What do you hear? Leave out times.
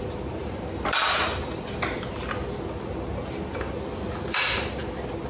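Three sharp metal clinks from hands-on work at the front of a Subaru WRX engine as its timing belt is worked off.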